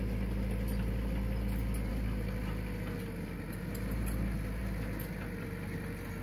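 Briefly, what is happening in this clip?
Diesel engine of heavy earthmoving machinery running steadily, its pitch wavering a little, with scattered light clicks and clanks.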